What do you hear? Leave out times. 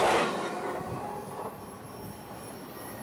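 A train passing close by at speed, its wheels clicking rhythmically over the rail joints.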